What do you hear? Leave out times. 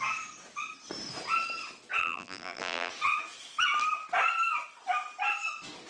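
A puppy whimpering and yipping.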